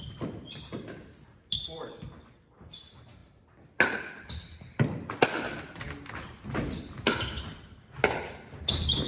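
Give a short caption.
Pickleball play in a gymnasium: sharp paddle hits on the plastic ball and the ball bouncing on the hardwood floor, echoing in the hall.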